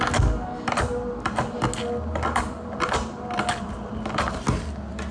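Slime being pressed and poked with the fingers, giving off a run of small sharp clicks and pops as air pockets in it burst, irregular at a few per second.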